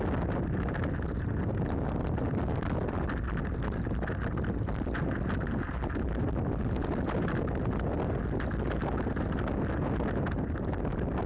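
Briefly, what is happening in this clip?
Loud, steady rush of wind on the microphone of a camera riding a mountain bike down a gravel track, mixed with the crunch and rattle of tyres and bike over loose stones.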